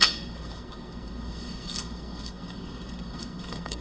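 A sharp plastic clink about a quarter second in as a juice jug is handled, then a soft swish and a few faint handling clicks, over a steady low hum.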